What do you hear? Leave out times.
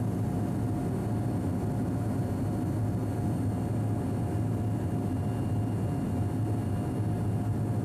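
Cabin noise of a BAe 146-100 climbing after takeoff: its Lycoming ALF502 turbofans give a loud, steady drone with a low hum and thin steady whines above it, heard inside the cabin.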